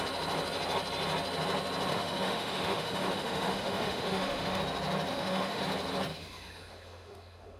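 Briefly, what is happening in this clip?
A milling machine spindle starts abruptly and runs steadily, turning a valve seat cutter on a cast-iron A-series cylinder head.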